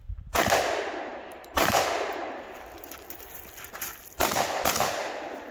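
Colt Delta Gold Cup 10mm pistol firing: a shot about half a second in, another near two seconds, then a quick pair about four and a half seconds in, each with a long echoing tail.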